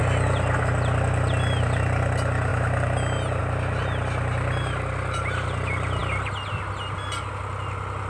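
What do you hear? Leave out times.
An engine running steadily at idle.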